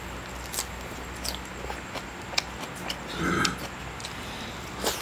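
Close-miked mouth sounds of eating lettuce leaves: scattered wet clicks and smacks as he chews, with a short low hummed voice sound about three seconds in.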